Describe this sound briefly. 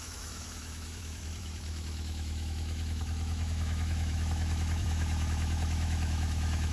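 1952 Fordson E83W's four-cylinder side-valve engine idling steadily, heard at its newly replaced exhaust tailpipe.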